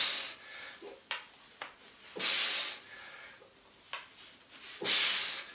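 A man breathing out forcefully three times, about every two and a half seconds, each breath about half a second long, from the effort of swinging his raised legs side to side in a core exercise. A few faint short clicks fall between the breaths.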